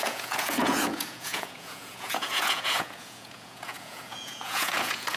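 Rustling and scraping of military ration packs in paper and cardboard sleeves being picked up and handled, in three short spells with a few sharp clicks.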